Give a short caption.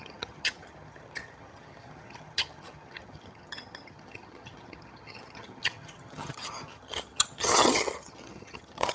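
Close-up eating of Korean side dishes: crunchy bites and chewing, with many sharp little clicks.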